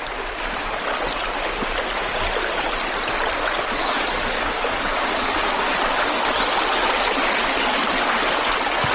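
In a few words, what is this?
stream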